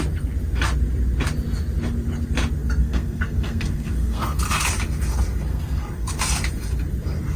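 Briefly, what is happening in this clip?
Crunchy bites into a toasted hot sandwich, with scattered clicks and crunches over a steady low rumble.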